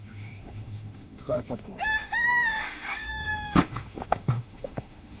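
A rooster crows once, a long pitched call lasting about a second and a half, starting nearly two seconds in. A single sharp knock follows right as the crow ends.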